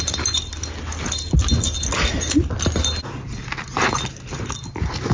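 Dog chewing and tugging at a fabric plush toy: irregular gnawing, rustling and tearing of the cloth, with the metal tags on her collar jingling. There is one sharp thump about a second in.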